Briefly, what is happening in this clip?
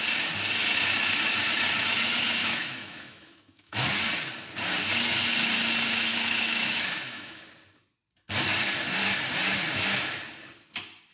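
Nutri Ninja 900-watt personal blender grinding raw potatoes, onion, eggs and flour into potato-pancake batter. The motor runs in four runs separated by brief stops.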